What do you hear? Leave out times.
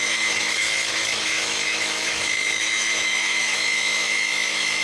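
Hilti AG 4S-A22 22 V brushless angle grinder with a Ryobi grinding wheel grinding steel.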